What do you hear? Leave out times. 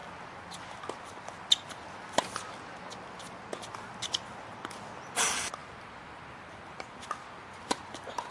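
Sharp, irregular knocks of tennis play: racket strikes and ball bounces, some close together.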